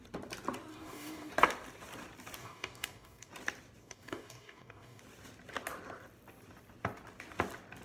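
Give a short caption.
Cardboard and plastic toy packaging being ripped open and handled: irregular crinkling and rustling with scattered sharp snaps.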